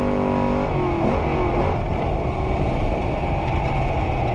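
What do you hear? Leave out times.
A roughly 900 hp Trophy Truck engine heard from inside the cab. It revs hard and falls away again and again as the driver accelerates and lifts off the throttle.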